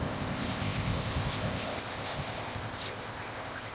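Steady rain noise with a low hum underneath that fades about two seconds in.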